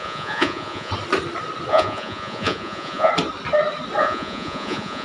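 A dog barking repeatedly in short barks, about one every half second to second.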